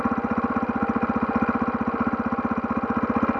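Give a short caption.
KTM 640 Adventure's single-cylinder engine running as the motorcycle rides through rutted snow.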